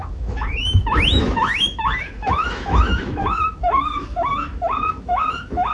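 Guinea pig wheeking: a long run of short, rising squeals, about three a second, beginning about half a second in.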